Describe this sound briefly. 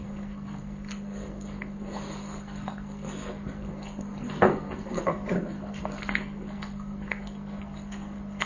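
Hands mixing and scooping watery fermented rice (pakhala) in steel bowls, with soft wet squishing, chewing and a few sharp clicks against the metal, over a steady low hum.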